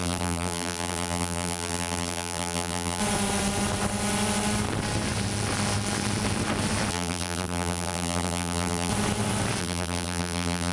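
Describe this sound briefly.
DJI Phantom 2 quadcopter's four electric motors and propellers buzzing, heard from the GoPro mounted on the drone. The steady hum wavers in pitch now and then as the motor speeds change.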